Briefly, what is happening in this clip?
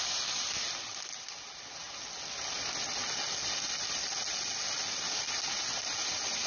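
Chopped tomatoes, peppers and onions sizzling in oil in a frying pan.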